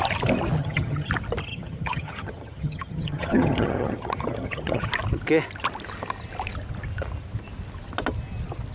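Water sloshing and splashing close by as a person moves about in it, with scattered small clicks and knocks from handling fishing line; the sharpest knock comes about three seconds in.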